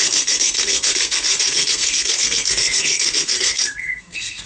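Nail file rasped quickly back and forth across a fingernail to shape it round, an even run of gritty strokes that stops about four seconds in.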